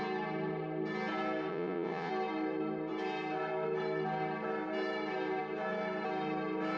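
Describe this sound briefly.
Partial peal of a church's bells.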